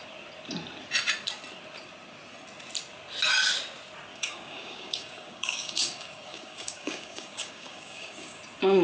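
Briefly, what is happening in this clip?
Metal spoon and fork clinking and scraping against a ceramic plate while scooping rice, in scattered short clicks.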